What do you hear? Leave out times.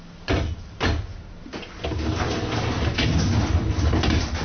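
Dishwasher handling clatter: sharp knocks and clacks from the racks and door.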